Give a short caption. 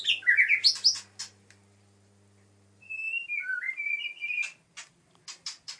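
White-rumped shama (murai batu) singing: phrases of rapid, varied whistled notes, including long runs of quick falling notes, separated by short pauses, with sharp clicks between phrases.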